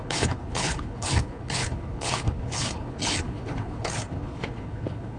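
Hand ratchet wrench tightening a front brake caliper bolt: a series of short ratcheting strokes, about two a second, that stop a little past three and a half seconds in, followed by a few faint ticks.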